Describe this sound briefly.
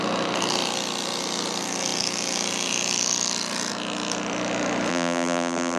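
Wood moulding machine running steadily, its spinning cutter heads milling a grooved profile along a wooden strip: a steady machine hum with the noise of cutting wood on top.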